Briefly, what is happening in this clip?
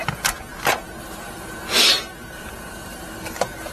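BMW E90 plastic interior trim pieces being handled and worked loose: scattered light clicks and knocks.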